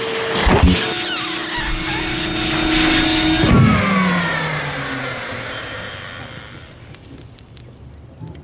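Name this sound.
vacuum cleaner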